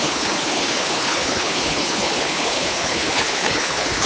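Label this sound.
ambient noise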